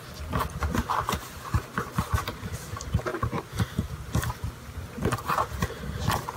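Fingers pressing and kneading a lump of soft thermoplastic moulding material made malleable in boiling water. The sound is faint: irregular small clicks and squishes.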